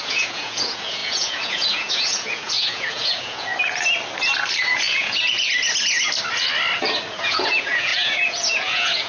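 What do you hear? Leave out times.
Birdsong in the background: many small birds chirping, with short chirps scattered densely throughout and a few lower wavering calls.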